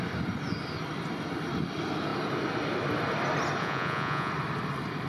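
Airbus A321's jet engines running at taxi power, a steady rushing noise that swells a little midway.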